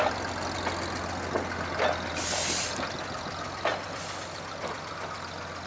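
Small locomotive and its passenger car rolling slowly on rails, with the engine running steadily under sharp clanks of wheels and couplings over the track. Two short hisses of air come near the middle.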